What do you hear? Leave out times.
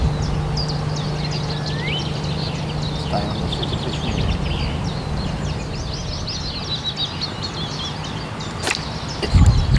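Lakeside ambience of birds calling and chirping over a steady low hum.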